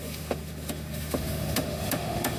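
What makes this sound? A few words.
cleaver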